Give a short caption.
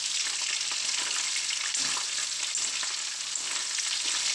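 Shrimp sizzling in hot oil in a frying pan as they are stirred and turned with chopsticks, with a few sharp clicks.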